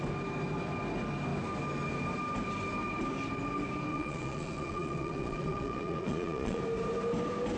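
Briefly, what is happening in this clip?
Double-deck RER C electric multiple unit rolling past and picking up speed.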